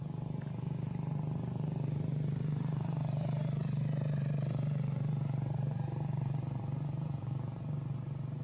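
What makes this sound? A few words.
engine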